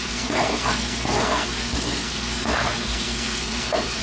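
Steady frying sizzle from two skillets, pork chops in one and diced tomato and peppers in the other, while a plastic spatula scrapes diced green tomatoes off a plastic cutting board and stirs them into the pan, with a short knock near the end.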